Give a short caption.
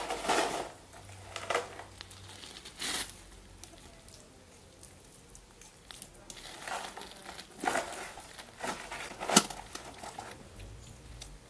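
Hands pressing and patting wet mud into shape around a bottle: irregular crackling, crunching and squishing handling noises with scattered sharp clicks and a few louder bursts.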